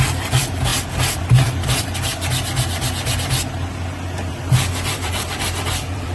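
Wooden-backed scrub brush scrubbing a wet cotton shirt on a washing slab, in quick back-and-forth strokes at about four a second. It stops for about a second midway, then scrubs again briefly.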